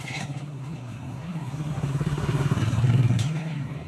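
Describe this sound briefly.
A motorcycle passing by.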